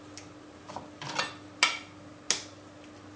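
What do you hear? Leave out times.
Kitchen knife and avocado knocking and clicking on a wooden cutting board while the avocado is halved and its pit taken out.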